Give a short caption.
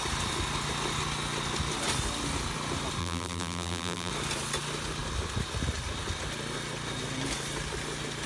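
Small single-cylinder engine of a walk-behind rice binder (reaper-binder) running steadily under load while it cuts and ties ripe rice.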